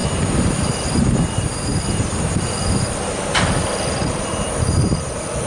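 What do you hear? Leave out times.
Malaysia Airlines Boeing 737-800's CFM56-7B jet engines running as the airliner taxis past.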